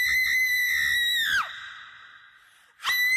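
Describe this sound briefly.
Shrill, very loud screaming held at a steady, very high pitch.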